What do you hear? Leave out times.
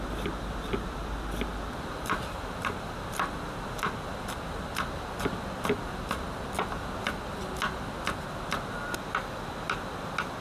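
Cleaver chopping shallots and other vegetables on a wooden cutting board.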